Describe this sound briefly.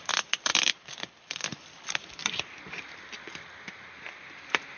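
Packing tape and cardboard of a courier box being cut and torn open.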